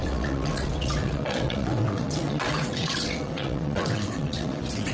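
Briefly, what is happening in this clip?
Hands swishing and rubbing sweet potato leaves in a plastic tub of water: sloshing and dripping.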